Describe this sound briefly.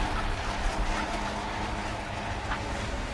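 Touring race car engine running at racing speed, its pitch stepping down and rising again through gear changes.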